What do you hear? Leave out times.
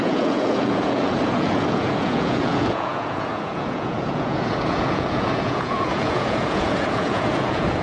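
Wooden roller coaster train running over its track, a loud continuous rumble of wheels on the wooden structure. Its level and tone change abruptly several times.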